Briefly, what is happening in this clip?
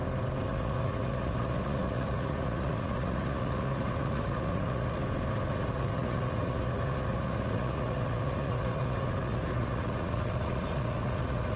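1978 John Deere Liquifire snowmobile's two-stroke engine running steadily at trail speed, heard from the rider's seat.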